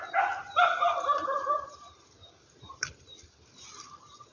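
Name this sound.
dog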